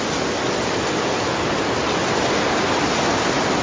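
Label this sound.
wind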